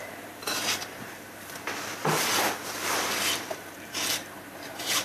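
Handheld plastic vegetable sharpener shaving a peeled cucumber as it is twisted through the blade: a series of faint, short scraping strokes.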